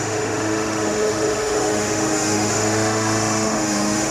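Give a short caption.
Walk-behind lawn mower's small engine running steadily as it is pushed across grass, its pitch shifting slightly now and then.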